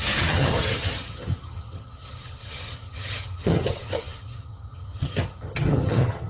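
Kitchen handling noises, like a cupboard or drawer being opened and containers moved: a rustling scrape near the start, a sharp knock about three and a half seconds in, a few light clicks, and a dull thump near the end.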